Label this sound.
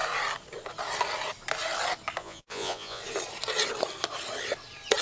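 ladle scraping pot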